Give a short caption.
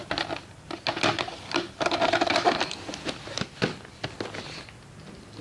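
VHS tapes in plastic clamshell cases and cardboard sleeves being handled.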